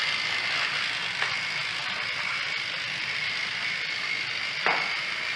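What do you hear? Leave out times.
Small electric motor and gears of a battery-powered plastic toy steam locomotive running along plastic track: a steady whirring with a hiss and a faint high whine.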